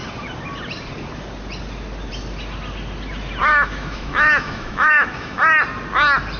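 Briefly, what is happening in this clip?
Bird ambience with many small chirps throughout.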